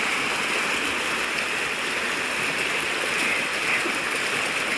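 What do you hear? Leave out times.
Canal water rushing and splashing through the lower buckets of a Persian wheel, an iron bucket water wheel driven by the current; a steady, unbroken flow of water noise.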